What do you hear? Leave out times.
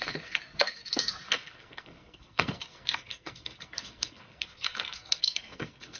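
Metal spoons clinking and scraping against glass cups and dishes during a meal, in scattered short clicks and taps.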